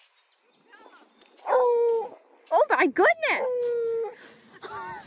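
A dog giving howl-like vocal calls: a held note about two seconds in, then a wavering call that settles into another long held note, with fainter calls after.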